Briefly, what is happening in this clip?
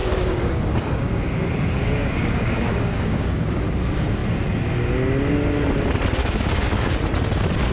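Side-by-side UTV engine running hard at high revs, its pitch dipping and rising a few times with the throttle. Underneath is a constant loud rumble of wind and driving noise.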